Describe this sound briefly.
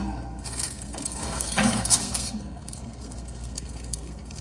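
Foil-lined metal baking tray being pulled out of an oven across its wire rack, scraping and clattering.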